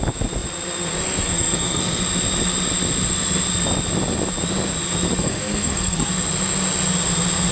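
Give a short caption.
Octocopter's eight electric motors and propellers buzzing steadily, heard from a camera mounted on the craft, with a thin high whine above the buzz.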